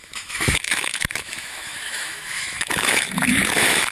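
A person plunging into a tub of ice water: splashing and sloshing, with two sharp thumps about a second in and a dense churning of water in the second half.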